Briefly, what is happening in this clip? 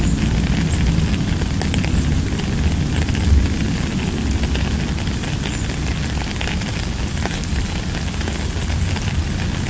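Rain falling on a puddle and gravel path: a steady patter with scattered sharp drip ticks.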